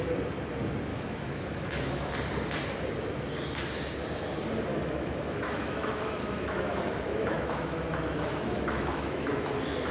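A table tennis rally: the celluloid ball ticking on the table and off rubber-faced paddles in a quick, even run of sharp clicks that starts about one and a half seconds in.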